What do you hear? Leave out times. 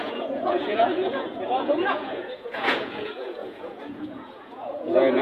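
Several people talking at once in indistinct chatter.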